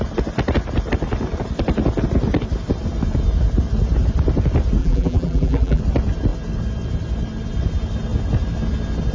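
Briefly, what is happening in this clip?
Helicopter rotor and engine heard from inside the cabin: a steady low rumble.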